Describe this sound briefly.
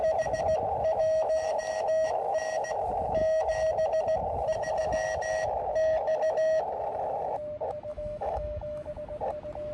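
Morse code (CW) from an Elecraft KX2 QRP transceiver: a single steady-pitched beep keyed on and off in dots and dashes over a band of receiver hiss.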